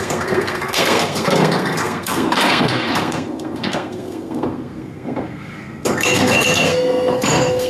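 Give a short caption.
1976 Gottlieb Surf Champ electromechanical pinball machine in play.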